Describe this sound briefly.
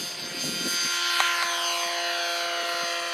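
Bixler 3 RC foam plane's electric motor and pusher propeller spinning up to full throttle for take-off.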